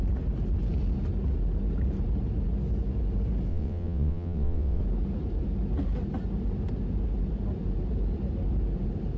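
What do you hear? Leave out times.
Airbus A320neo taxiing after landing, heard inside the cabin: a loud, steady low rumble from the tyres and idling engines, with a faint steady hum and a few light knocks.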